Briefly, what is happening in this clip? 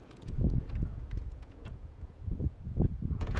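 An exterior house door opened and shut, with a series of sharp knocks and thumps from the latch and the door, over low rumbling on the microphone.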